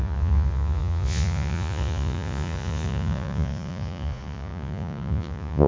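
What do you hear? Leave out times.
Hino J08E diesel engine running.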